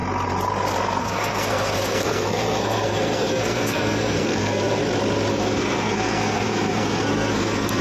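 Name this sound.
backhoe loader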